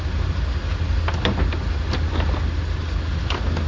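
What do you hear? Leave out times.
Scattered clicks and clunks of a radiator cooling fan and its plastic shroud being worked loose and lifted out of a car's engine bay.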